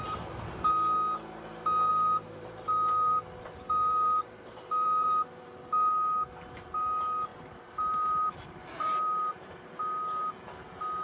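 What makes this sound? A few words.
warning alarm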